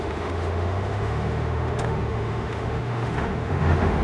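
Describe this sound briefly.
Dogs meeting: a few short dog vocalizations and some panting over a steady low rumble.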